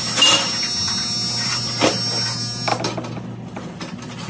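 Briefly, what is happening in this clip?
A coiled dryer heating-element wire rattling and scraping against a metal heater housing as it is stretched and threaded onto ceramic insulators, with scattered sharp metallic clicks of pliers.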